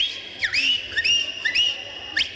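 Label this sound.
whistle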